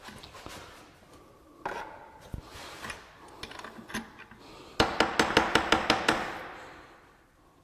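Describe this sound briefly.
Soft-faced mallet tapping a workpiece down onto parallels in a milling-machine vise to seat it flat.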